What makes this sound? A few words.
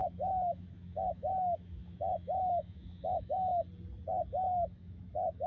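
dove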